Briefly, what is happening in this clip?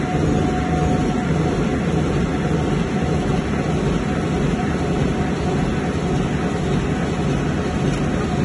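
Steady machinery noise of a veneer reeling machine winding a sheet of dried veneer onto a roll.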